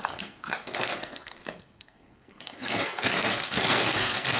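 Doritos chip bag of foil-lined plastic crinkling as a child handles it with both hands. The sound cuts out briefly about two seconds in, then returns louder and continuous.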